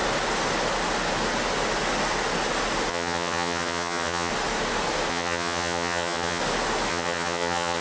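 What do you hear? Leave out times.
Steady rushing and churning of a ship's wake behind the stern, an even wash of water noise that never swells or breaks, with a constant low rumble beneath it.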